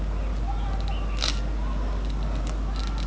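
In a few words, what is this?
scissors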